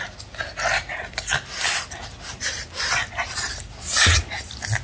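A Boston terrier breathing hard in quick, breathy huffs as it play-bites a hand, with a louder huff and a low thump about four seconds in.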